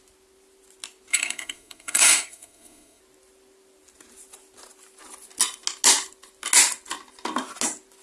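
Plastic DVD keep case clicking: a few small clicks, then one sharp snap as the disc is pressed onto the case's centre hub. A few seconds later comes a run of clicks and snaps as the case is shut.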